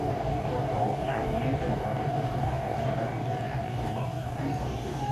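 Steady hum and rumble of an MTR East Rail Line R-Train electric multiple unit at an underground station platform, with a short higher tone near the end.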